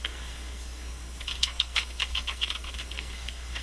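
Computer keyboard typing, faint: a single keystroke just after the start, then a quick run of about a dozen keystrokes from about one and a half seconds in.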